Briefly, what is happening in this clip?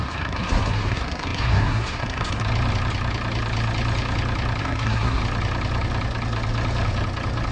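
International 1256 tractor's turbocharged six-cylinder diesel starting on a freshly fitted battery.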